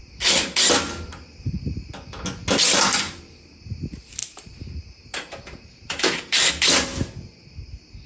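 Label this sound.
cordless screwdriver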